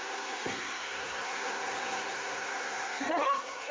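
Handheld hair dryer running steadily with an even whir and a low hum, used while straightening hair. Near the end a person's voice rises briefly over it.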